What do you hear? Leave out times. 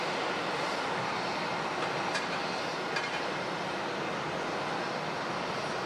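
Jet airliner engines running, a loud steady rushing noise that holds level throughout.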